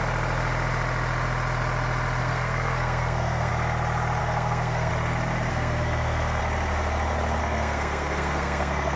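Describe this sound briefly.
Eicher three-cylinder diesel engine running steadily while driving a three-phase generator under a water-bucket load test.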